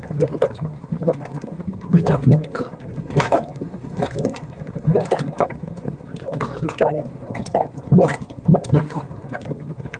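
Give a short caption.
A mud volcano gurgling and popping as gas bubbles burst irregularly through watery mud inside its small crater.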